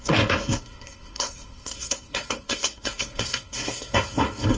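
A deck of cards being shuffled and handled by hand: an irregular run of light, sharp card snaps and clicks.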